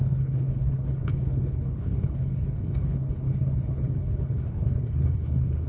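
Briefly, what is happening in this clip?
Steady low rumble inside the cabin of an Airbus A330-200 taxiing after landing, engines at idle, with a constant low hum.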